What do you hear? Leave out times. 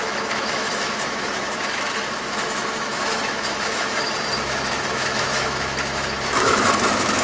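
Vertical milling machine running with a 7/8-inch end mill cutting a pass through half-inch steel plate.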